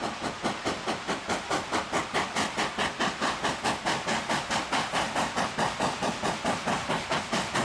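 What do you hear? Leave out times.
Reading T-1 class 4-8-4 steam locomotive 2102 working toward the listener, its exhaust beats quick, even and growing louder.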